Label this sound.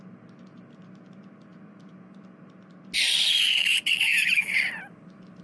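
laughter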